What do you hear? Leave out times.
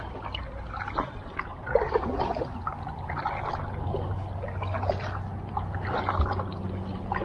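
Double-bladed kayak paddle stroking through calm water.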